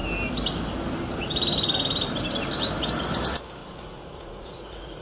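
Birds chirping, with short upward calls and a rapid trill, over steady street noise. About three and a half seconds in this cuts off to quick, light snips of barber's scissors, about four or five a second.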